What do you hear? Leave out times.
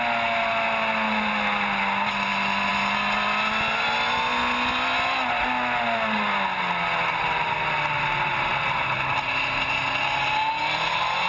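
Onboard sound of a racing motorcycle's engine at race speed, its pitch climbing and falling as the rider accelerates, shifts and brakes for corners.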